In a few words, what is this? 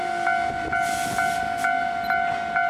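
crossing bell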